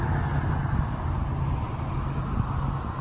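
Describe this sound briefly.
Road traffic from a nearby street.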